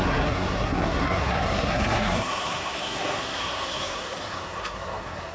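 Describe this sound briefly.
Emergency vehicle siren with other vehicle noise, and two spells of much louder heavy low rumble that start and stop abruptly.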